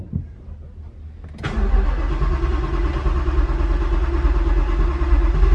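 First start of a freshly swapped 5.2-litre V8 with a VMP Odin supercharger in a 2019 Mustang GT. After a couple of faint clicks, the engine fires about a second in and keeps running steadily and loudly through a Corsa Xtreme exhaust.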